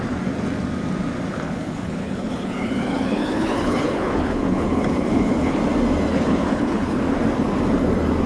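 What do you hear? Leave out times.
Audi A6 e-tron concept electric car driving: a steady rush of tyre and road noise.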